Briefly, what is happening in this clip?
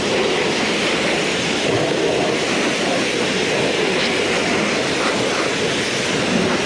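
High-pressure washer lance spraying water against a tractor's bodywork and wheels.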